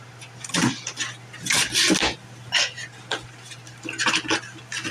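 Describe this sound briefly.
Two kittens playing in and on a cardboard box: irregular scratches, taps and thumps of claws and paws on the cardboard. They come in clusters.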